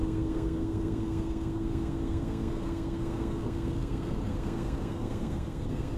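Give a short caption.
Mondial RX3i Evo's single-cylinder engine running at a steady highway cruise under open throttle, under heavy wind rush on the microphone. It runs evenly, not yet misfiring on the last of its fuel.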